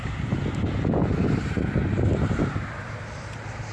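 Wind buffeting the microphone outdoors: a low rumble with gusts in the middle that ease off in the last second.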